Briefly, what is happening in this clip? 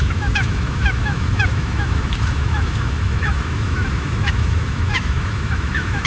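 Waterbirds on a pond calling over and over.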